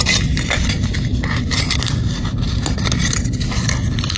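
Aluminum foil crinkling as fingers fold and pinch it, a string of short, irregular crackles.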